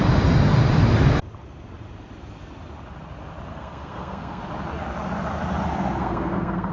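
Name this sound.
traffic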